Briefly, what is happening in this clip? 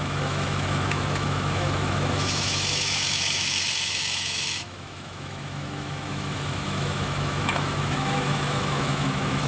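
Wood lathe running with a steady hum while a hand-held turning tool cuts the large spinning wooden pedestal blank, in passes of scraping noise.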